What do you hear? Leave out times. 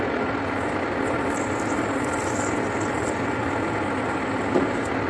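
Metal lathe running under cut: a tool forming a groove in a spinning metal bar, a steady, dense machining noise with the spindle's hum.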